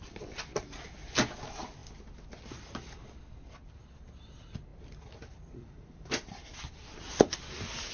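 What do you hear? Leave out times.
Cardboard case and boxes of trading cards being opened and handled: scattered knocks and clicks.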